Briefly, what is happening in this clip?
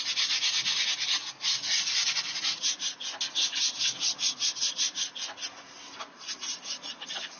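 A toothbrush scrubbing rusty camera parts in foamy cleaning solution: fast back-and-forth bristle scratching in runs, broken by several short pauses.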